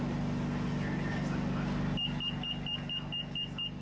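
BTS Skytrain door-closing warning: nine short high beeps in quick succession, about four a second, starting about two seconds in, over the steady low hum of the train standing at the platform. The beeps signal that the doors are about to close before departure.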